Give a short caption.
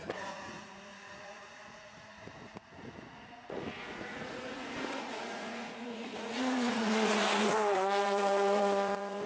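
Rally car engines at full race pace on a tarmac stage.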